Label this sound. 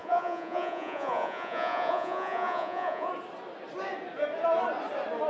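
crowd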